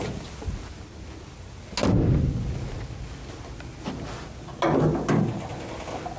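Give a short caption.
Clicks and clunks of the hood of a 1961 Mercedes-Benz 190SL being unlatched and raised. A few light clicks come first.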